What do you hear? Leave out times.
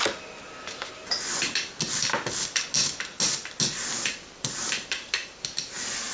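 Close-up scratchy rubbing and scraping strokes of hand tools working a rubber printing block.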